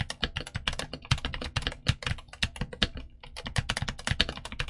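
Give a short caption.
Continuous typing on a Redragon K685 mechanical keyboard with RD Red switches and DS OEM keycaps: a fast, dense run of keystroke clacks, broken by a few brief pauses.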